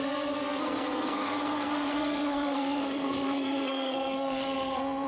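Radio-controlled model racing boats running flat out: a steady, high-pitched engine whine that holds one pitch throughout.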